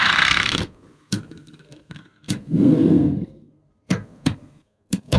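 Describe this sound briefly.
Small magnetic balls clicking and snapping together in quick runs of sharp clicks. Several stretches of rattling and scraping come between them, as strings of balls slide across a surface.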